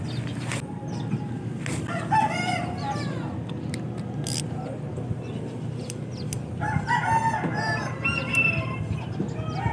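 A rooster crowing, once about two seconds in and again, longer, about six and a half seconds in, over a steady low background hum.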